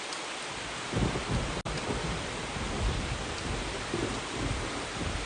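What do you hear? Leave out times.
Heavy rain pouring down in a dense, steady hiss.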